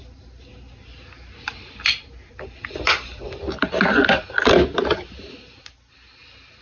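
Clicks, knocks and rustling of makeup items being handled and set down, several sharp clicks among them, as a liquid eyeliner pen is picked up.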